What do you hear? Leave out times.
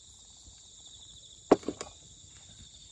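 Crickets chirping steadily in grass, with scattered clicks and knocks from sticks of wood against a small folding metal wood stove.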